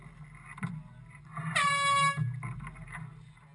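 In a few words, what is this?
air horn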